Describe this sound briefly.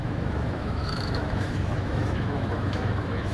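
Steady low hum of an indoor public space with faint background voices, and a few light clicks.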